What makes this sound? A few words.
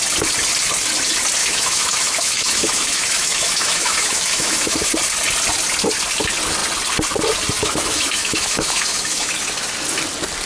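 brook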